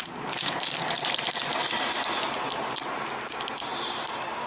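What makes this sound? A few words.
foil wrapper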